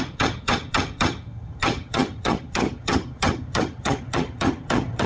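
Quick, light hammer blows, about four a second, from the steel piston head of a Tank Pang Combo multi-tool driving a nail into a wooden pallet, with a short pause a little over a second in.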